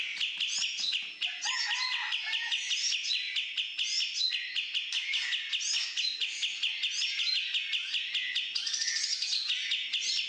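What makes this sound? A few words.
bulbul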